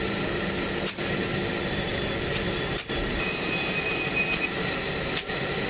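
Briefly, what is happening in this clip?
Steady workshop machinery noise.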